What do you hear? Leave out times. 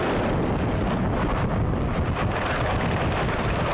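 Go-kart running at speed, heard from its onboard camera as loud, steady wind buffeting on the microphone over the kart's engine.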